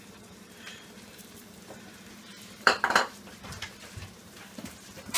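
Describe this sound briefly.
Kitchen utensils clinking and clattering against a pan and dishes.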